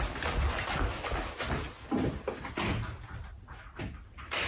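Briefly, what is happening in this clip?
A wooden-framed sliding glass door being handled, knocking and rattling in its frame, with several sharp knocks.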